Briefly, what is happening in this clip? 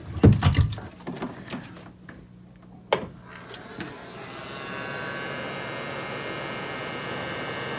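A few clicks and rattles of small parts being handled.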